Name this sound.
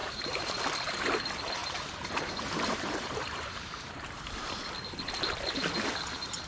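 water splashing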